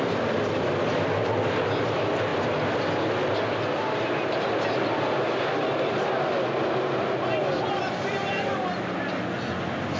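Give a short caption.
A field of dirt-track modified race cars running at racing speed around the oval, their V8 engines blending into one loud, steady drone.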